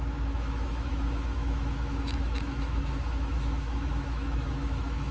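Steady electric hum of a small motor or appliance, with a couple of faint clicks about two seconds in.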